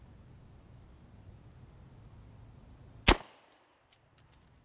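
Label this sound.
gunshot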